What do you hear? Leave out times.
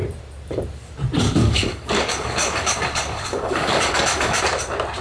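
Hands rubbing, pulling and pressing the leather of a saddle seat as it is worked down over the saddle tree, an irregular run of scuffs and rubs with a few light knocks.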